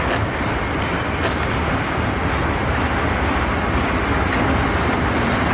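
CSX diesel locomotive running at low speed as it pulls a cut of covered hoppers, a steady engine and wheel rumble with a few light clicks, growing slowly louder as it draws near.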